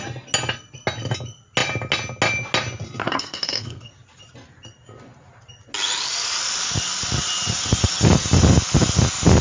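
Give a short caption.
Steel plates knocking and clinking.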